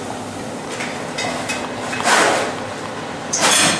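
Two short scraping swishes about a second apart from a metal ladle working in a stainless steel stockpot of hot shortening.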